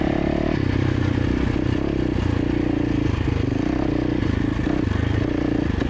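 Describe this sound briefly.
Off-road motorcycle engine running as it is ridden along a dirt single-track trail, its note rising and falling with the throttle.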